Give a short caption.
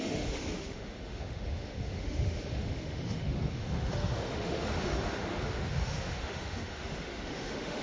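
Sea waves surging and washing onto the shore.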